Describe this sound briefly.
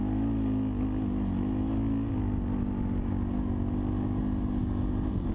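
Engine of an off-road machine being ridden through dune sand at sustained revs, its pitch rising and dipping again and again with the throttle. A steady rush of wind runs under it.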